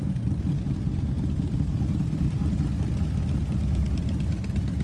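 Engines of many cruiser and touring motorcycles idling together in a line, a steady low drone with no single bike standing out.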